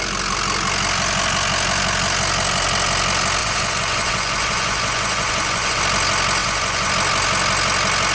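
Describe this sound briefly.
Ford 6.0L Power Stroke V8 diesel idling loudly and steadily, heard close up at the open fill neck in the engine bay. The engine has positive crankcase pressure and excessive blow-by, which the owner suspects comes from the cylinder honing or the rings.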